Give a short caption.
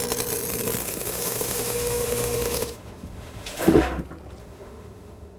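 Stick (arc) welder laying beads on a steel beam.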